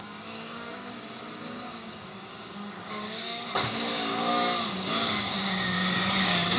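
Supercross race car engines approaching on the dirt track, revving with the pitch rising and dipping through gear changes and growing steadily louder. A single sharp bang a little after three and a half seconds in.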